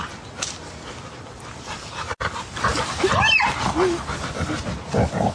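A puppy playing with an adult Rottweiler gives a short, high, whining yelp about three and a half seconds in, followed by a brief lower whine, with dog panting around it.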